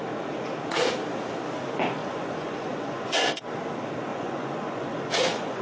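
Plastic cup flyers launched off a stretched rubber band: three sharp snaps or knocks, about half a second in, just past midway and near the end, with a fainter tap between the first two.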